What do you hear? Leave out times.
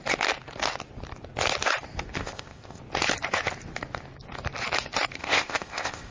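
Rubik's cube being twisted by hand: quick, irregular runs of plastic clicking and scraping as the layers turn.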